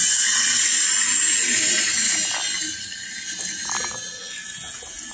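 N scale diesel model locomotive running along the track with its train, a soft whirring hiss from the motor and wheels that fades over the first three seconds, with a couple of faint clicks.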